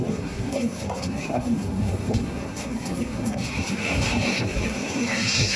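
An open-sided vehicle driving at steady speed: engine drone with wind and road rumble. About three and a half seconds in, a rush of hiss builds as a truck passes close by the other way.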